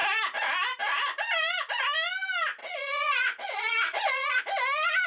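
A reed predator hand call, Travis's Voodoo, blown as rabbit distress: a rapid run of wavering, squalling cries, about two a second, each bending up and down in pitch.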